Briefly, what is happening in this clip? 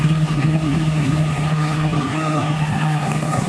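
Diesel locomotive's engine running as it approaches and passes.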